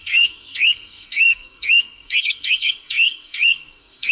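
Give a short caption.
Eurasian nuthatch calling.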